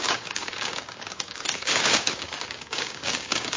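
Crinkling and rustling of a plastic rotisserie-chicken bag as it is pulled open and a hand reaches inside, loudest about one and a half seconds in.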